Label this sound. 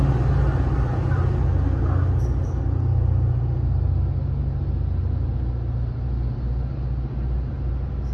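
train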